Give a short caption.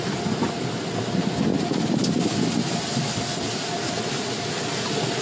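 Automatic tunnel car wash heard from inside the car's cabin.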